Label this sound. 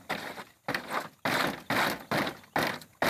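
feed trough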